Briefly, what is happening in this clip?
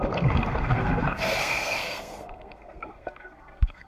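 A scuba diver's own breathing through a regulator underwater.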